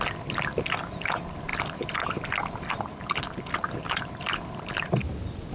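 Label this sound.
dog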